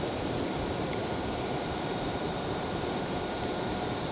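Steady rushing of flowing river water, even in level, with a faint steady high whine above it.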